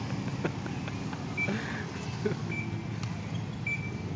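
Road traffic: steady low engine noise as a car passes, with three short high beeps a little over a second apart.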